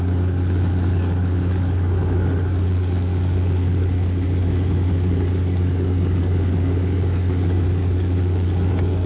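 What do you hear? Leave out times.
Steady drone of a De Havilland Canada Dash 8-400's Pratt & Whitney Canada PW150A turboprop engine and six-bladed propeller at climb power, heard inside the cabin: a deep, even hum with higher overtones.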